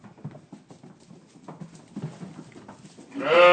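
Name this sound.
sheep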